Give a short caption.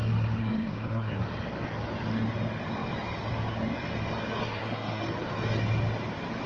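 Helicopters flying overhead in formation: a steady rotor and turbine noise with a low drone that swells and fades.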